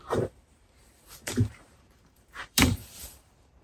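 Three sharp cracks, one about a third of a second in, one near the middle and one near the end, from hand cutters biting through dry pine deadwood as a jin is shortened. The last crack is the loudest.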